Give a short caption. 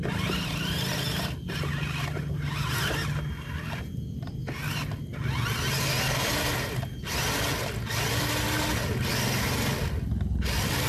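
Electric motor and gearbox of a radio-controlled scale truck whining under load as it tries to drive out of mud, wheels spinning without getting traction. The motor stops and starts again several times.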